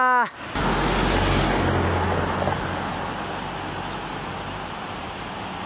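Rushing noise with a low rumble that starts suddenly and slowly fades away.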